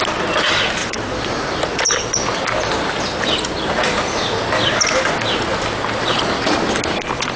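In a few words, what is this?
finch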